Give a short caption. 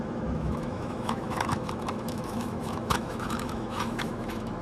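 Hands handling small plastic hair-tie charms and cardboard packaging cards: scattered sharp clicks, taps and short rustles, a few louder clicks standing out, over a steady low hum.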